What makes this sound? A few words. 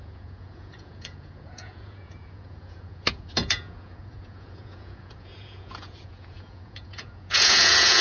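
power wrench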